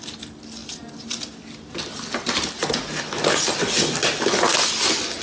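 Paper sugar bag crinkling and rustling as it is unfolded and opened, with a few sharp clicks, starting about two seconds in.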